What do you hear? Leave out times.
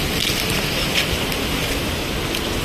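Dried okra pods, bound with thread, rustling and crackling as they are handled in the hand, in short scattered bursts.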